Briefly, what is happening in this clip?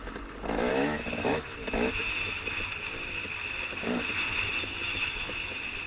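KTM 250 XC-W single-cylinder two-stroke dirt bike engine heard close up from on board, revving hard and backing off repeatedly as the rider works the throttle and gears around the race course. The revs climb in quick sweeps several times.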